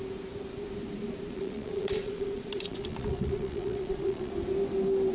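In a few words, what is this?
air rifle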